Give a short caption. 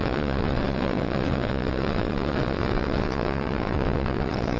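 Heavy surf breaking and washing over a rocky shore ledge: a steady rush of churning whitewater.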